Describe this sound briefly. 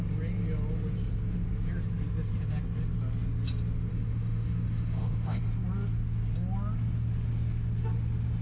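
The engine of a 1967 Plymouth Fury III cruising on the road, heard from inside the cabin over steady road noise.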